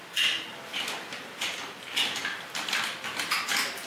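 Toy pieces clicking and knocking as a Shark Zord tail-half sword is handled and fitted onto the Jungle Pride Megazord's arm: a scatter of irregular clicks, the sharpest less than half a second in.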